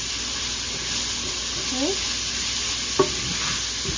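Ground beef with bell pepper, onion and garlic sizzling in a stainless steel pot as a spatula stirs it, scraping and tapping against the pot, with one sharp knock about three seconds in.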